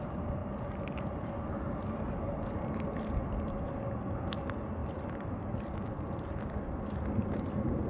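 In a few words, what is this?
traffic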